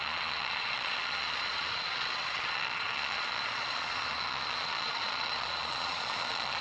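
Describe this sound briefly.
Aircraft engine running loud and steady: a rushing roar with a high, steady whine held over it.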